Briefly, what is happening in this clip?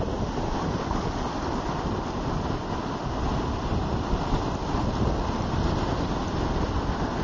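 Ocean surf: waves breaking and washing up the sand in a loud, constant rush of noise that swells and eases slightly.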